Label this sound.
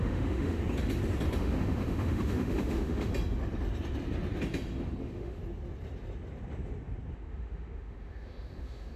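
freight train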